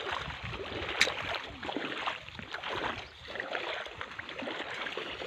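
Steady rush of running stream water.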